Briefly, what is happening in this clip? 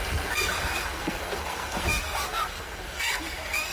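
A flock of gulls calling.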